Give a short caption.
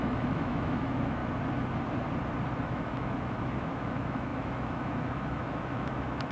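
The rolling rumble of a freight train's wheels on the rails, fading slowly and evenly as the tail end of the train moves away.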